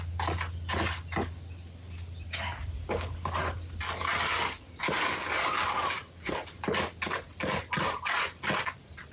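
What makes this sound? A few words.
scraping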